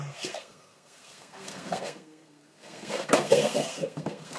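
A bullmastiff tussling with a vacuum cleaner: scattered light knocks early on, then a quick run of knocks, scuffs and rattles from about two and a half seconds in.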